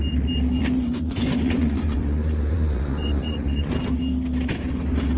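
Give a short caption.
Compact track loader's diesel engine running hard while it works a mulch pile.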